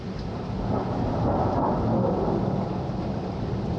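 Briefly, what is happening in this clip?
Thunder rumbling over a steady background hiss.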